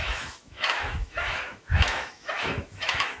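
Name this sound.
English wheel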